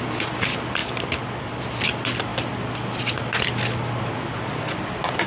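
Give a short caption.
A deck of tarot cards shuffled by hand: irregular soft snaps and slides of the cards.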